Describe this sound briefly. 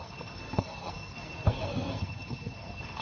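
Macaques moving about on branches and dry leaves: faint scattered clicks and rustles.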